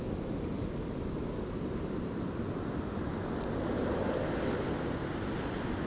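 Ocean surf washing steadily, with a low rumble of wind on the microphone.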